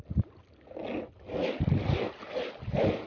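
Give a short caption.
A wet fishing net full of small fish and shrimp being shaken and hauled over a basket.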